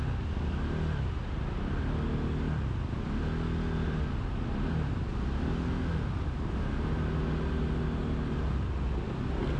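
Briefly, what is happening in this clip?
A vehicle engine revving up and easing off over and over.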